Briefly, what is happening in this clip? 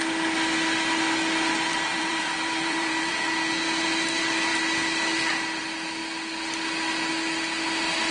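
Small wet/dry shop vacuum running steadily with a high motor whine and suction hiss.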